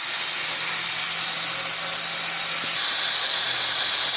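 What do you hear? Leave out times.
Handheld angle grinder with a cutting disc running and cutting into a polished granite countertop slab.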